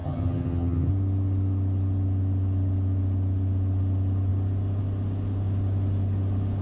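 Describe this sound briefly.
Light aerobatic plane's piston engine and propeller droning steadily, as heard in the cockpit.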